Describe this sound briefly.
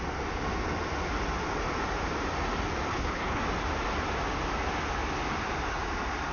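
JR West limited express electric train passing.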